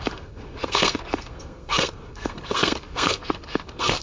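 Airsoft guns firing: about six sharp single shots at irregular intervals, the first about a second in being the loudest, with two in quick succession near the end.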